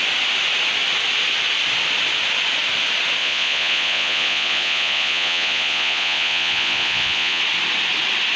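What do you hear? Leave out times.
Waterfall pouring over layered rock ledges: a steady, even rushing hiss of falling water.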